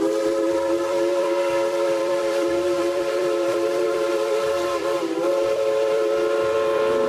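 Steam locomotive whistle blowing one long chime-like blast of several notes together over a hiss of steam. The pitch wavers briefly about five seconds in.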